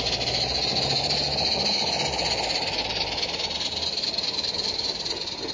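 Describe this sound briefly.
Live-steam garden-railway locomotives running with their trains, giving a steady steam hiss over the rumble and rattle of wheels on the track.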